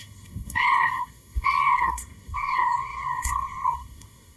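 A cat meowing: four high meows over about three seconds, each rising then falling in pitch, the last two running together into one longer, wavering call.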